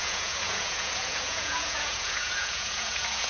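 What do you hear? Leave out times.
Marinated pork chunks frying in oil in a wok, a steady sizzle.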